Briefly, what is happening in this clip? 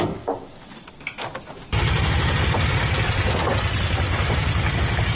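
A few sharp clicks and knocks.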